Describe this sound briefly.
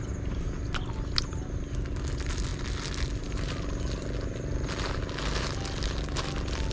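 A small engine runs steadily with an even hum.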